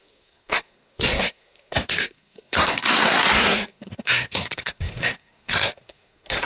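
Irregular rustling and scuffing bursts, with one longer scrape about two and a half seconds in: handling noise from a phone being carried while walking.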